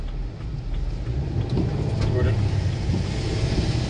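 Cabin noise of a car driving on a wet road: a steady low rumble from the engine and tyres, heard from inside the car. A faint, brief voice about two seconds in.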